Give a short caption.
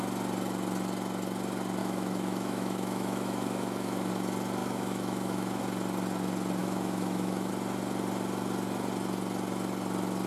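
A Champion 9000 tri-fuel inverter generator running on natural gas and an older Honda 5200 gasoline generator running side by side in economy mode: a loud, steady engine hum that holds one pitch throughout.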